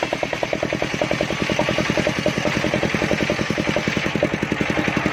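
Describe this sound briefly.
A large engine-driven circular saw running steadily with a fast, even engine pulse while its blade rips a plank of mindi wood lengthwise.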